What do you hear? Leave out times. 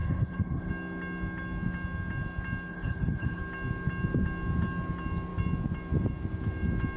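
Railroad grade-crossing bell ringing with quick, even strokes while the crossing gates lower, with a low steady hum and irregular low buffeting underneath.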